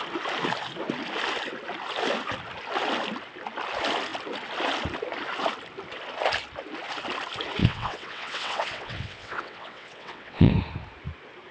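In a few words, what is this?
wading footsteps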